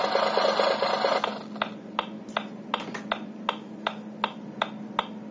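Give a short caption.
An RC sound module plays a simulated engine running at idle through its small speaker.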